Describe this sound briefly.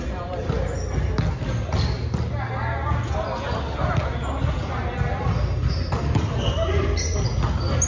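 Volleyball being played in a large, echoing gym: about half a dozen sharp smacks of hands and arms on the ball and of the ball landing.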